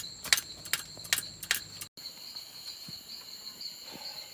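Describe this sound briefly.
Insects trilling, a steady high-pitched chorus.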